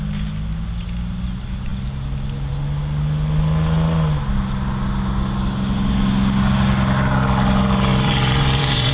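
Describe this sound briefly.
A road vehicle accelerating over a steady low rumble.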